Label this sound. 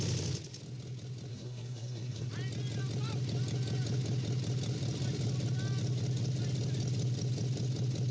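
car exhaust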